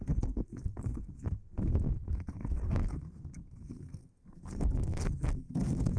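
Leaves and branches rustling and knocking against an FPV drone's onboard camera caught in a tree, loud and irregular with heavy buffeting. About five and a half seconds in, the drone tumbles through the branches.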